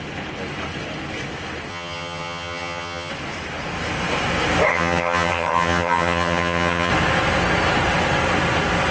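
A dog barks five times in quick succession about four and a half seconds in, over a steady engine drone that grows louder just before the barks.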